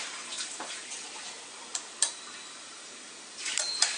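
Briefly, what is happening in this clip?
Small plastic clicks and taps as a toy makeup set's applicator and pots are handled, scattered and irregular, with a few short thin high tones.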